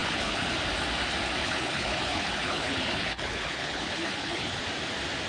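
Steady rushing of an 18 m waterfall plunging into a pool, with a momentary break just under three and a half seconds in.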